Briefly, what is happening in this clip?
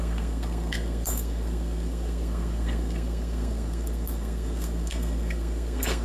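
Eating at the table: a spoon clinking in a ceramic bowl of oatmeal and metal chopsticks tapping on a glass dish of kimchi, with chewing.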